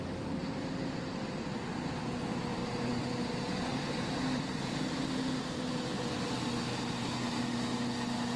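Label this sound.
tractor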